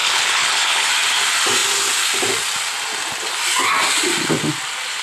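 Chicken curry sizzling steadily in its oily gravy in a frying pan, with a short louder swell about four seconds in.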